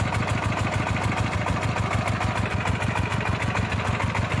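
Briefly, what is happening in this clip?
Single-cylinder diesel engine of a công nông three-wheeled farm dump truck idling with a steady, rapid thump.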